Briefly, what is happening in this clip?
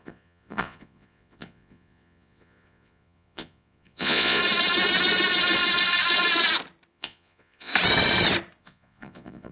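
Cordless drill driving the router lift to raise and lower the bit, running in about seven short bursts of whine.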